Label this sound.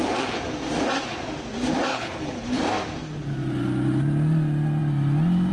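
car engine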